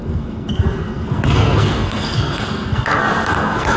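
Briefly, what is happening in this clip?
Table tennis rally: the plastic ball clicking sharply off the bats and the table in quick succession.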